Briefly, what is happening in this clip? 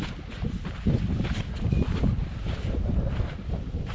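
Footsteps on a sandy dirt trail.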